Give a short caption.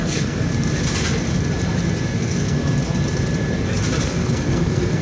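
Cabin noise inside a moving BRT bus: a steady low rumble of engine and road, with the odd light rattle of the bus body and a faint steady high whine.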